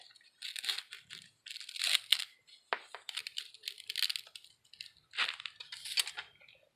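Loose, unbonded casting sand crunching and grating in repeated scrapes as a bronze lost-foam casting is worked up out of its sand-filled flask by its sprue cup. The loudest scrape comes about six and a half seconds in.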